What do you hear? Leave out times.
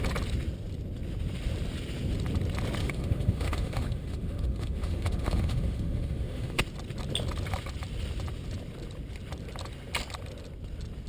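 Mountain bike riding fast along a leaf-covered dirt singletrack: tyres rolling over dirt and dry leaves, bike rattle, and a constant low rumble of wind on the microphone. A few sharp knocks come from bumps in the trail.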